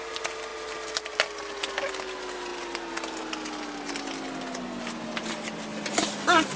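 Cardboard packaging being handled and opened: scattered clicks, scrapes and rustles of the box. Under them runs a steady hum that slides slowly down in pitch throughout.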